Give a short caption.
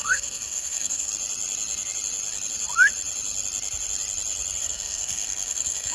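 Young frog calling.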